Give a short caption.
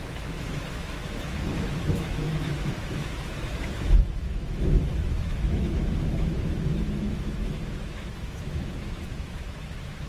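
Rain falling steadily while thunder rumbles.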